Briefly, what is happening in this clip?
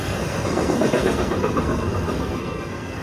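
Double-stack container train's well cars rolling past: a steady rumble and clatter of steel wheels on rail.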